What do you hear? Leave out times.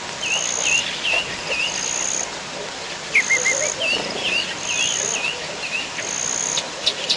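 Daytime African bush ambience at a waterhole.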